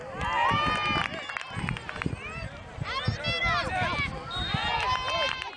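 Sideline spectators at a youth soccer match, shouting and calling out in several high, overlapping voices with no clear words. The voices swell loudest about half a second in and again in the second half as play goes to the goalmouth.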